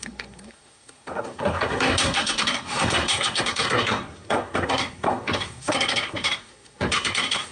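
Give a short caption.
Kitchen dishes, wooden boards and cabinet fittings being handled: clattering and knocking in two long bursts, with a few single knocks between.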